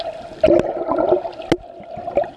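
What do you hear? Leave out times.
Seawater surging and gurgling as heard by an underwater camera in its housing, muffled and sloshing, with scattered sharp clicks and knocks throughout.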